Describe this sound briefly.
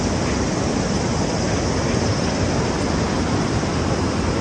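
Steady rush of flowing water: an even, unchanging hiss.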